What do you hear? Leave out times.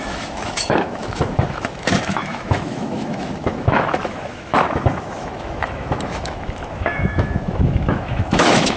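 Gunshots from a shooter firing at distant targets.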